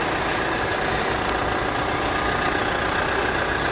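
Hyundai Santa Fe CM SUV's engine idling steadily.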